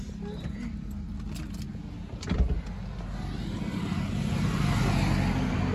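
A car engine running with a steady low rumble, broken by one heavy thump about two seconds in. Then the hiss of passing road traffic swells and grows louder toward the end.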